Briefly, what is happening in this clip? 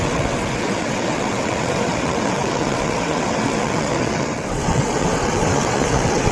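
Ocean surf breaking and washing up a sandy beach.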